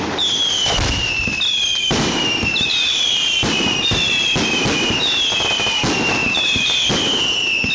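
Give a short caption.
Fireworks going off close by.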